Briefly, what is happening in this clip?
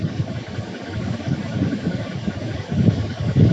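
Wooden spatula stirring and scraping dry lentils, dried red chillies and curry leaves around a pan as they roast for idli podi: an irregular, rough rustling scrape.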